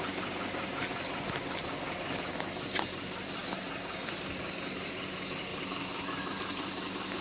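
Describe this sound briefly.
Truck engine idling, a low steady hum that slowly fades, with a few sharp clicks.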